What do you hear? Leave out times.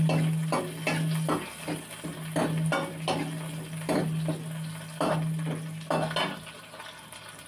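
Food frying in hot oil in a kadhai.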